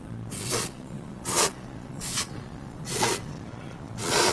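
Aerosol can of silicone lubricant sprayed in short hissing bursts, four clear ones and a fainter one between them, each under half a second.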